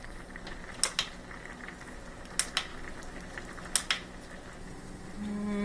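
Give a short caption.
Sour cream spooned from a tub into a plastic blender jar on a kitchen scale: a handful of sharp clicks and knocks of the spoon against the jar and tub.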